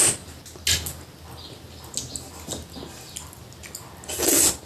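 Close-miked eating sounds as food is eaten by hand: wet mouth and finger smacks with quiet chewing between. There is a sharp smack just after the start, a small click a second later, and a longer, louder wet smack near the end.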